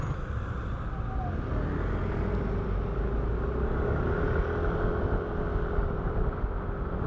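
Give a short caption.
Yamaha motor scooter pulling away from a stop and accelerating, its engine note faint under a heavy, steady low rumble of wind and road on the rider's microphone.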